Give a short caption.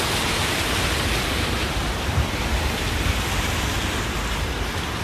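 Steady hiss of sleet falling on a wet city street mixed with tyres swishing on wet pavement.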